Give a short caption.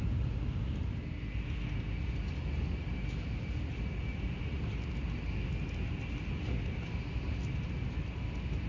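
Shinkansen passenger cabin noise with the train running at speed: a steady low rumble with a faint high whine.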